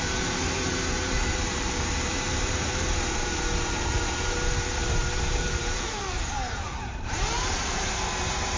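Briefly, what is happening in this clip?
Homelite 16-inch corded electric chainsaw running in several long bursts while cutting brush. Its motor whine falls away each time the trigger is let go.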